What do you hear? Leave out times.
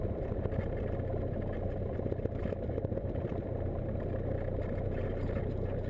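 Cessna 172's piston engine and propeller running at low taxi power, heard inside the cockpit as a steady drone.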